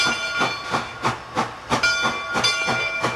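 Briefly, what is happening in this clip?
Steam locomotive approaching under steam, its exhaust chuffing rapidly.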